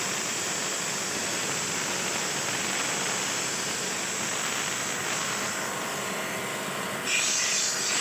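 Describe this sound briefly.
High-pressure water jet from an AC-cleaning 'steam' washer hissing steadily from a brass nozzle as it sprays into a split air conditioner's outdoor condenser coil.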